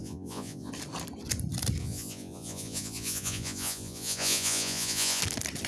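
A cardboard puzzle-cube box with a clear plastic window being handled and opened by hand. It rustles, crinkles and scrapes, with scattered small clicks, and is busiest about four to five and a half seconds in.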